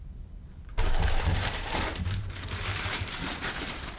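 Plastic packaging crinkling and rustling as a statue part is unwrapped, starting about half a second in and running on densely.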